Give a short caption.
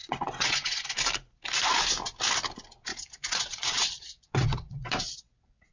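Aluminium foil crinkling and tearing as a sheet is ripped off the roll against the edge of the foil box, in a series of short rasping tears.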